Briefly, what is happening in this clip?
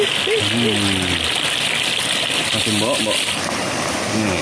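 Fish frying in hot oil in a small pan over a wood fire.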